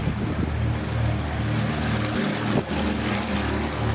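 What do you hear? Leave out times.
Propeller aircraft engines running loud and close, with a slow regular throb.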